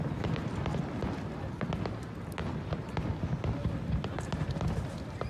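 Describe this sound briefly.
Fireworks finale barrage.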